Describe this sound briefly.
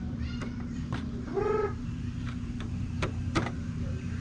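Light clicks and taps of plastic seedling trays being handled.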